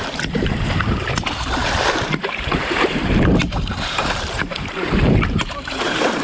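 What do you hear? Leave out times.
Shallow water sloshing and splashing as a flounder drag net's pole is pushed through it by someone wading, with frequent sharp clicks throughout.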